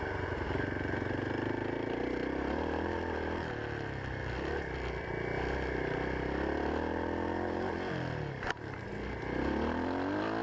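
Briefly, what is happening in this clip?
Off-road vehicle engine running under varying throttle.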